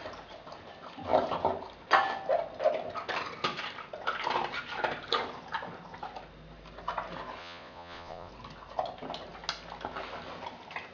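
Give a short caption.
Pitbull–German shepherd–chow chow mix dog eating raw food from a glass bowl: irregular wet chewing, licking and slurping, with sharp clicks now and then.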